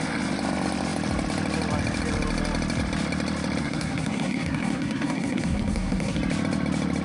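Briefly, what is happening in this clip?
Small two-stroke petrol engine of a 1/5-scale RC car idling steadily with a fast, even buzz while it is being tuned.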